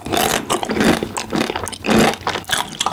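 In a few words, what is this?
chewing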